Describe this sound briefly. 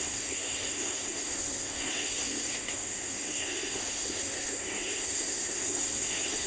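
Steady, high-pitched drone of an insect chorus in thick vegetation, with a few faint short chirps over it.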